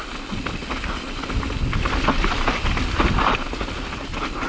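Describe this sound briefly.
Knobby tyres of a Specialized Kenevo SL e-mountain bike crunching and chattering over loose gravel and sharp rock on a rough, fast descent: a dense, uneven crackle of small impacts over a low rumble.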